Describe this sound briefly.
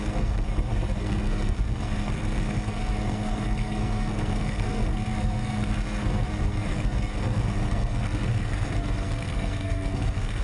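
Boat outboard motor running at speed, a steady drone under heavy wind and water noise on the microphone.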